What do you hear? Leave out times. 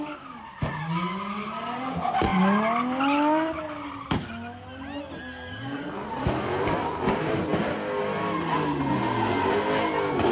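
Car engine revving up and down again and again, with tires squealing and skidding on the pavement.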